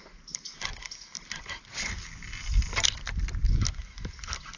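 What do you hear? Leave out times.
Spinning reel and rod being worked through a cast and retrieve: scattered light clicks and ticks throughout.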